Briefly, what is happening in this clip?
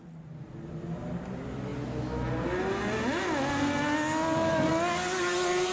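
Sportbike engines revving hard and accelerating past, the pitch climbing and dropping again and again as they rev and pass close by.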